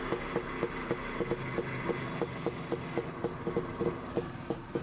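IZH motorcycle's two-stroke engine running steadily, its exhaust beating in a regular, even rhythm.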